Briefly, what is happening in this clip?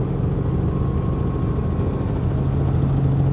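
Helicopter engine and rotor noise heard inside the cabin.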